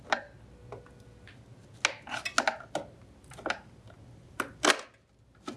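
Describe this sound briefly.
Plastic refrigerator condenser fan shroud assembly being worked out of its cavity by hand: irregular clicks, knocks and scrapes of plastic against plastic, foam and metal tubing, over a faint steady low hum.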